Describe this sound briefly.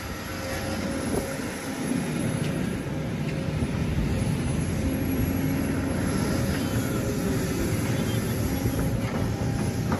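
Sumitomo hydraulic excavator's diesel engine running steadily under working load, its note growing louder and easing off at intervals as the hydraulics work.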